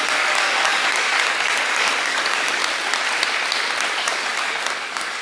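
Audience applauding, many separate claps heard in the clatter, dying away near the end.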